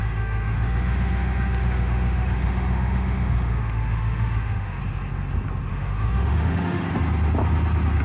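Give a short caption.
Full-size diesel truck driving slowly on a dirt trail.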